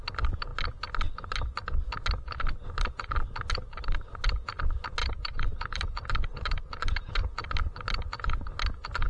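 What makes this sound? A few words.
footsteps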